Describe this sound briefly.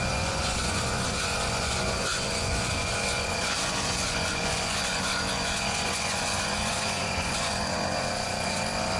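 Small engine of lawn-care equipment running steadily at high speed, with a steady high-pitched whine over the engine note.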